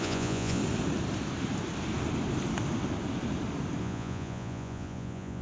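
Surf washing on the shore with wind, a steady rush, and a few faint sharp pops from a wood campfire crackling.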